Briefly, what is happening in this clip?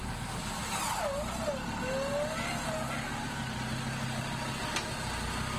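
Troller T4's turbo-diesel engine running steadily at low speed.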